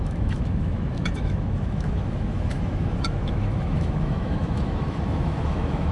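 Light, scattered clinks of cutlery against plates and bowls during a meal, over a steady low rumble of background noise.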